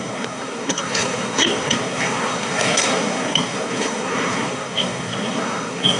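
Sharp little metal clicks and taps as a polished brake lever and its steel pivot pin are fitted into a motorcycle front brake master cylinder's lever bracket, the loudest two about two seconds apart, over soft handling rustle.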